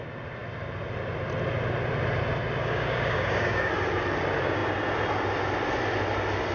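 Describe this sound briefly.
VIA Rail passenger train led by F40PH diesel-electric locomotives passing on a steel bridge.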